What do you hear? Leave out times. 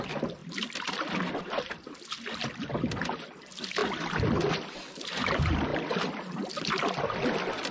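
Canoe paddle strokes in calm water.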